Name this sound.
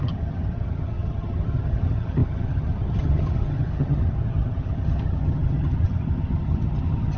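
SUV engine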